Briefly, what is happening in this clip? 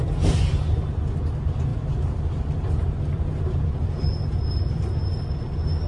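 Isuzu Erga city bus's V8 diesel engine running with a steady low rumble, heard from inside the passenger cabin as the bus drives, with road noise.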